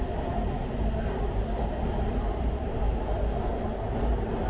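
Los Angeles Metro D Line subway train running, a steady loud rumble of wheels on rail with no pauses or distinct clacks.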